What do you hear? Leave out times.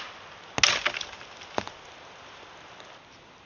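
Sticks snapping and knocking together as a fire base is laid: scattered sharp cracks.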